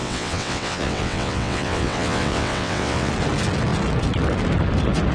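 Antares 230+ rocket's two RD-181 first-stage engines at liftoff: a loud, steady crackling rumble.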